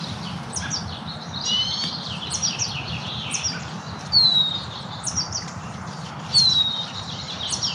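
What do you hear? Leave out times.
Wild birds chirping and calling, with many quick, sweeping notes.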